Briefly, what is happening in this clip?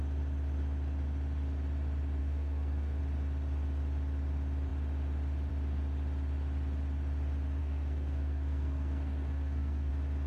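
Engine of a JLG 660SJ telescopic boom lift running steadily while the lift is worked from its ground controls.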